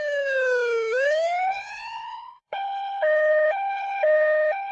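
Emergency-vehicle siren: a wail that slides down in pitch and back up, then, after a brief break, a two-tone hi-lo siren switching between its two pitches about every half second.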